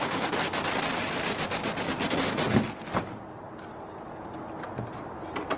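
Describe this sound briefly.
A roll of black sheeting pushed along a corrugated steel roofing panel.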